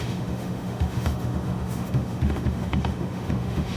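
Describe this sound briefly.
Hands pressing and spreading soft yeast dough flat on a metal baking tray: soft, scattered rubbing and patting noises over a steady low hum.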